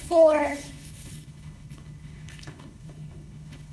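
A girl's short voiced sound falling in pitch, then faint clicks and rustling as tissue is handled and fitted onto a plastic Pie Face game toy.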